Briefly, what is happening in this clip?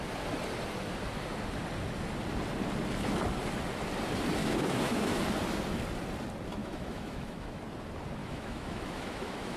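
Ocean surf breaking on a rocky shore.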